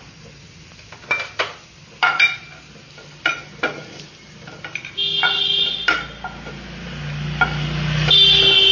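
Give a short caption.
Wooden spatula knocking and scraping against a nonstick frying pan while cashews sizzle in hot ghee, the nuts now roasted and being lifted out.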